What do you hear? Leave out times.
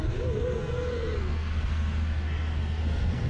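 Wind buffeting the microphone of a handheld camera on a parasail in flight: a steady low rumble and rush.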